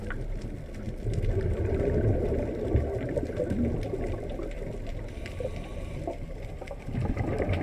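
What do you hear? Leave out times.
Scuba regulator breathing heard underwater through the camera housing.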